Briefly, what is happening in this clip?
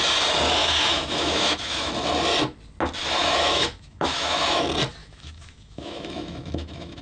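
Steel plane blade being sharpened by hand on lubricated fine-grit sandpaper, a continuous gritty scraping of rapid back-and-forth strokes.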